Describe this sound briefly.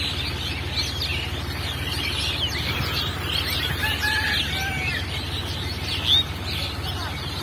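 Many small birds chirping, with short high chirps overlapping throughout.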